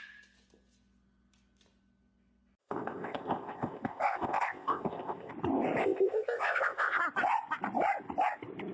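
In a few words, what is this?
dog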